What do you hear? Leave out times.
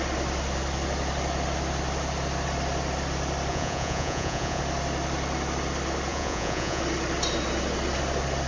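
Diesel engine of a Fiat-Hitachi FL175 crawler loader running steadily at idle.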